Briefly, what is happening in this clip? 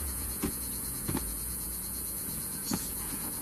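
Scissors cutting packing tape and a cardboard box being handled and opened: scattered clicks, snips and taps with some rustling and low bumps, over a steady high hiss.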